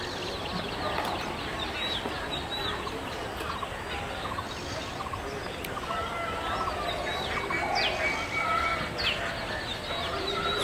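Outdoor bird calls: many short, high chirps repeating throughout, with a few longer, louder calls about two-thirds of the way through, over a faint steady background.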